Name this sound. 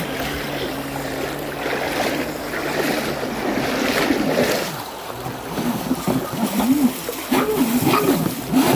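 RC boat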